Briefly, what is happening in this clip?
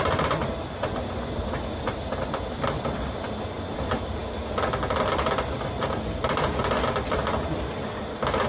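Astram Line 6000 series rubber-tyred automated guideway train running, a steady rumble broken by irregular clusters of clacks and rattles.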